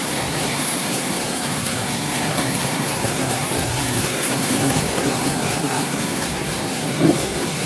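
Märklin H0 model trains running on the layout: a steady whir of the small locomotive motors and wheels rolling over the metal track, with a low hum underneath.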